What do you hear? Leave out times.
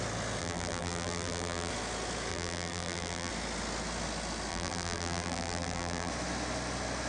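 Tractor-driven trailed 2000-litre electrostatic air-blast sprayer running: a steady rush of air and spray from the sprayer's fan over the tractor engine's constant low drone.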